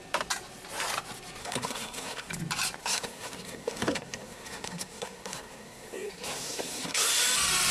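Scattered knocks and clicks as parts are handled inside a storage compartment. About six and a half seconds in, a cordless drill/driver starts running with a rising whine as it drives a screw to mount the solar controller's remote panel.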